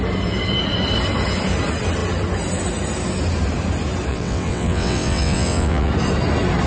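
Autorack freight cars rolling past on curved track: a steady rumble of steel wheels on the rails, with thin high wheel squeal now and then as the wheels grind through the curve.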